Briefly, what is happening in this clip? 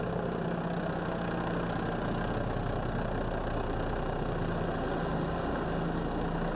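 Formation of military attack helicopters flying over, a steady loud rotor and turbine drone.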